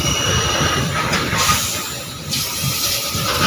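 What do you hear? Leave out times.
Loaded coal hopper wagons of a long Babaranjang freight train rolling past: a continuous rumble and hiss of steel wheels on rail, broken by scattered sharp clanks, with a thin steady squeal running under it.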